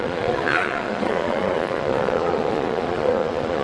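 A small dog yipping, with one sharp yip about three-quarters of a second in, over a background of voices.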